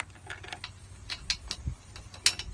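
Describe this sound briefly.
Metal solar racking hardware being handled and fitted: irregular light clicks and clinks.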